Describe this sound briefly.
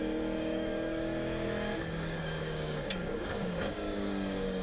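Holden 5.0-litre V8 of a 1991 VN Commodore Group A touring car heard from inside the cabin at racing speed.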